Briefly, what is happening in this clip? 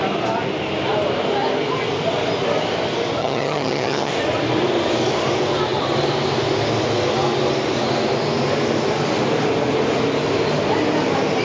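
A field of dirt-track Modified Street race cars running at racing speed in a pack, a loud steady engine drone.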